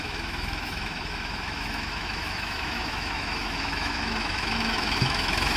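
Mahindra tractor's diesel engine running steadily at low revs, a little louder near the end, with a single sharp knock about five seconds in.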